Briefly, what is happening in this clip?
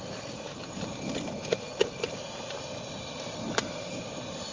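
Gas burner running with a steady rushing hiss, with knife and fork clicking against a plate now and then.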